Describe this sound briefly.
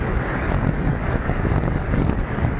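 Wind rushing over the onboard camera of a Pulsar 3.2 m glider in flight, with no motor tone, so it is gliding with the motor off. The rush is steady.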